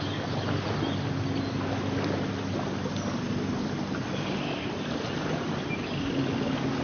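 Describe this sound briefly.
Small waves lapping on a sandy lake shore.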